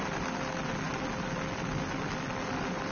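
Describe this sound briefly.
Steady rain falling, an even dense patter of drops on wet ground.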